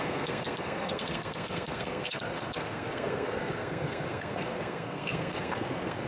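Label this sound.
outdoor ambience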